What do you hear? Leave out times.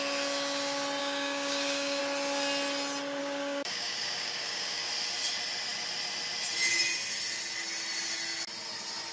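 Electric power tool running with a steady whine while working wood, a rough rasping noise over the motor tone with frequent small knocks.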